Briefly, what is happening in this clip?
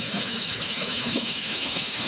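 Steam locomotive letting off steam.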